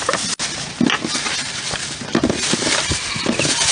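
A plastic bag rustling and crinkling as it is handled, with a few short knocks and taps.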